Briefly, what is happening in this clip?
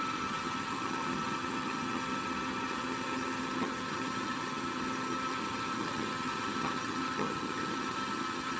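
Toolmex TUR 560 M engine lathe running, its headstock gearing giving a steady mechanical hum and whine.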